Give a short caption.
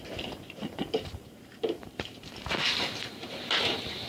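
Pet raccoon dabbling its paws in a bowl of water in a stainless-steel sink: small irregular splashes and patters with clinks and knocks of crockery against the metal.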